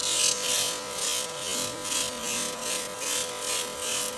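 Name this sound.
hair rubbing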